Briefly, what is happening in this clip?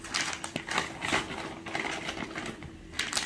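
Plastic packets and wrappers crinkling and rustling in irregular bursts as items are handled and pushed into a backpack.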